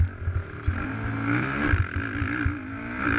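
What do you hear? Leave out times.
Race ATV's engine revving up and down as it accelerates and backs off between corners and jumps, with frequent low thumps and rattles from the quad hitting bumps on the dirt track.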